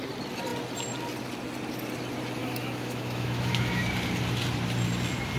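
Road traffic: a motor vehicle's engine running nearby with a steady low hum that grows louder about three and a half seconds in as it comes closer.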